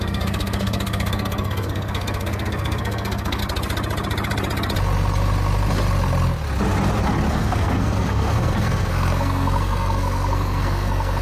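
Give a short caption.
Engine sounds, idling and revving in several stretches that change abruptly.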